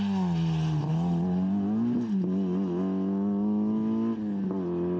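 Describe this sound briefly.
Peugeot 106 XSi rally car's four-cylinder engine driven hard, its pitch climbing and dropping again and again through throttle lifts and gear changes.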